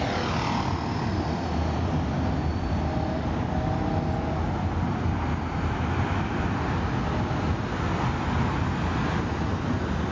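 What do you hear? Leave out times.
Electric passenger train rolling across a railway overpass, a steady rumble mixed with street traffic running underneath.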